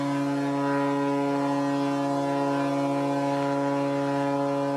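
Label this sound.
ship horn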